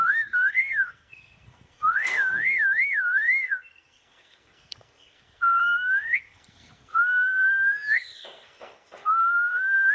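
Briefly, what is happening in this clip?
A person whistling: two warbling whistles that wobble up and down in pitch.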